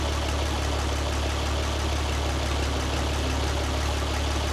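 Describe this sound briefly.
1950 Oliver 77 row-crop tractor's six-cylinder engine cold-started.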